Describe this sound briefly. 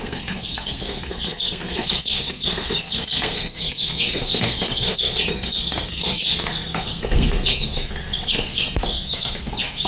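Birds chirping faintly.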